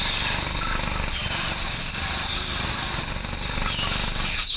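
Go-kart running at speed, heard from the driver's seat: a steady engine note mixed with rushing noise.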